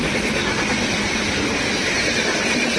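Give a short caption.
A train running past.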